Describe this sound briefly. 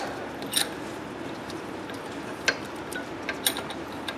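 Irregular light metallic clicks and clinks, about half a dozen, as the parts of a harmonic balancer puller are handled and fitted at an LS engine's crank pulley, over steady background noise.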